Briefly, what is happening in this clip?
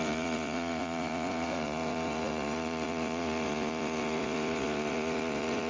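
Small two-stroke petrol outboard motor running.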